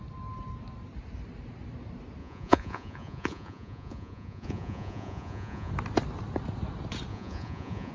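Tennis ball knocks on a grass court: one sharp racket strike a little under three seconds in, then a few lighter hits and bounces, over a steady low rumble.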